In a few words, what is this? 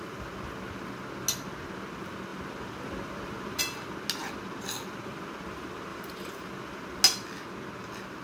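spoon on plate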